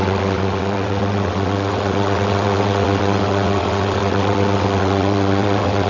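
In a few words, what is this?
paramotor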